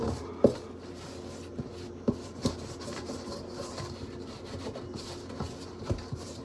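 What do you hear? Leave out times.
Wooden spoon stirring and scraping flour and dough in a stainless steel mixing bowl: a soft rubbing, with scattered knocks of the spoon against the metal.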